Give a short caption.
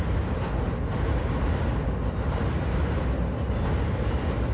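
A train crossing a steel truss railroad bridge: a loud, steady rumble of wheels on the rails with repeated clacks over the rail joints.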